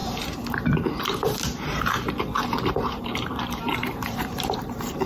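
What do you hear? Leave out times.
Chewing and biting into a slice of toasted bread, with irregular soft crunches and mouth clicks.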